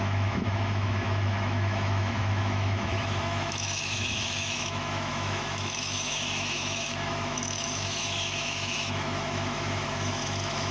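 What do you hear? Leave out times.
Angle grinder running steadily on a steel pipe weld joint before the cap pass is welded.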